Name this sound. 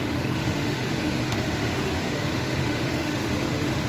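machine whir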